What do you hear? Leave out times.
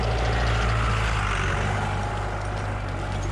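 A quieter steady hiss with two short knocks.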